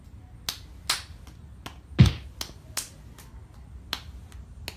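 Hand claps: about ten sharp, separate claps at roughly two to three a second, with one heavier clap and thump about two seconds in.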